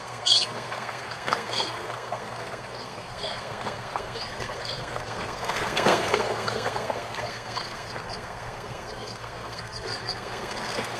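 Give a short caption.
Seabirds calling in short bursts of high calls over the lap and wash of bay water around the pier pilings, with a steady low hum underneath.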